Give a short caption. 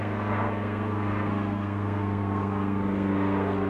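Single-engine Cessna's piston engine and propeller droning steadily in flight.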